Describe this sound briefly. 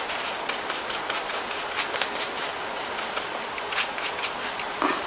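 Stiff paintbrush scrubbing and dabbing gesso over a paper-mache head: a dry, scratchy bristle sound in quick runs of short strokes with brief pauses between them.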